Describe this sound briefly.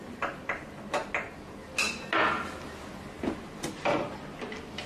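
Irregular clicks and knocks of machine parts being handled and fitted together during assembly of a facial beauty machine.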